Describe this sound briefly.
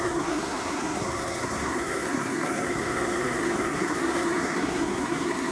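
Engine of a two-wheel hand tractor converted into a brush mower, running steadily while it cuts through undergrowth. It grows gradually louder as it comes closer.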